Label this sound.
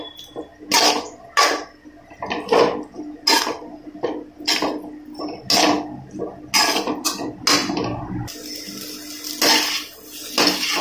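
pan stirring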